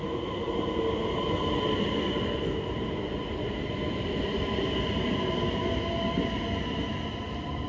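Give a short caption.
Electric passenger train pulling into the station, its motors whining in several tones that slide down in pitch as it slows. The sound swells steadily as the train comes alongside the platform.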